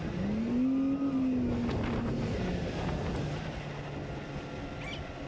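Crane engine revving up about half a second in, then dropping back to a lower, steady speed while the crane lifts a steel beam.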